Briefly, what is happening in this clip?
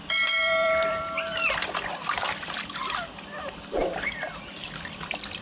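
Water splashing and trickling in a plastic basin as hands rinse a small puppy.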